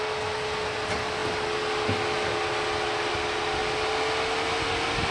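Jeep Wrangler crawling forward over rock at low speed, its engine and drivetrain giving a steady whine over a hiss that builds slightly; a couple of faint knocks about one and a half seconds in.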